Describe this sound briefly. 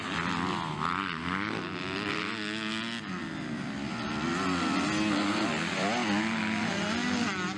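Motocross bike engines revving up and down as the riders accelerate and shift over the track, several bikes at times.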